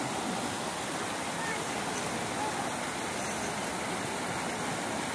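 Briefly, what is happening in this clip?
Steady rush of water showering down from an overhead pipe onto an elephant's back and splashing into the muddy ground beneath it, with a crowd chattering.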